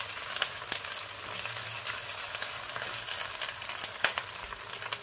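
Diced onions and ginger-garlic paste sizzling in hot oil in a wok, with frequent sharp crackles, while being stirred with a spatula. The onions are frying until they brown.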